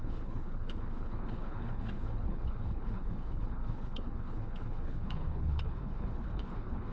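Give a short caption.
A car driving, heard from inside the cabin: a steady low rumble of tyres and engine, with faint scattered ticks.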